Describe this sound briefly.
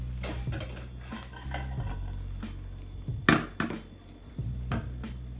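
Kitchen utensils scraping, tapping and clinking against a frying pan and a plate as a fluffy omelette is lifted out onto a serving plate. There are irregular sharp knocks.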